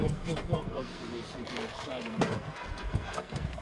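Indistinct talking, in short broken phrases, over a low steady rumble.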